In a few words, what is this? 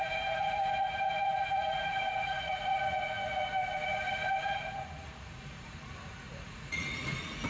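steam whistle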